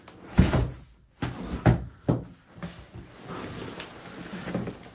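A large cardboard box being opened and its lid and inner tray handled: four knocks and thumps of cardboard in the first couple of seconds, then softer scraping and rustling of the packaging.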